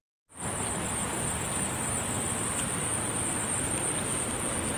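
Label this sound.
insects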